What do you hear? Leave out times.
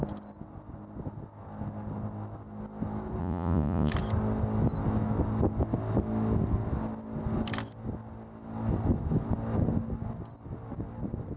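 Antonov An-22's four turboprop engines with contra-rotating propellers, a steady low drone with overtones through the takeoff run and lift-off, broken by scattered sharp crackles and pops that are likely wind buffeting on the microphone.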